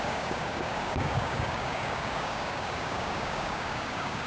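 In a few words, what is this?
fireworks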